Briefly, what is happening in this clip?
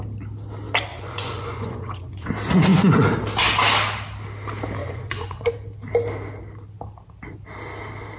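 A person coughing, gasping and sputtering between gulps from a bottle while his mouth burns from an extremely hot chili chip.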